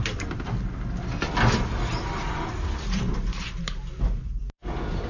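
Passenger lift car running between floors: a steady low rumble with a few knocks and clicks, broken by a sudden short gap near the end.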